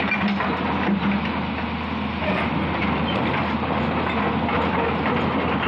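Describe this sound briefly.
Hyundai 220-9S crawler excavator working a riverbed: its diesel engine runs steadily under load while the bucket digs. Many irregular knocks, cracks and scraping crunches come from the bucket working the bottom.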